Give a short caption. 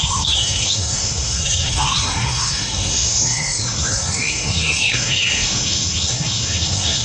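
Outdoor natural ambience: a steady drone of insects with scattered bird chirps and short calls.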